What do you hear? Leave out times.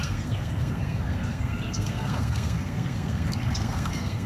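Mixed chorus of birds at a wading-bird rookery, many short calls overlapping.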